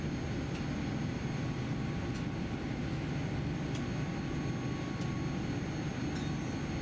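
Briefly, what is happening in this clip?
Cabin noise inside a Boeing 787-10 airliner while it taxis: a steady low rumble from the engines at taxi power, the airflow and the rolling, with faint steady tones above it.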